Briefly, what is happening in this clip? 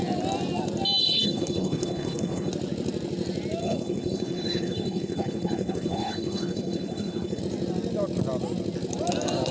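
Spectators chattering faintly over a steady low hum.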